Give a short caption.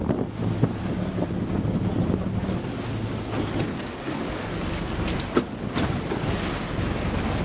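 Sea water rushing and washing along the hull of a fishing boat in a heavy swell, with wind buffeting the microphone over a steady low engine hum.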